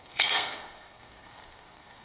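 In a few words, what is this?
air rifle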